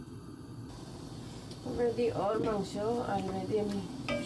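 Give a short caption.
Wooden spoon stirring curry in a cooking pot, clattering and scraping against the pot.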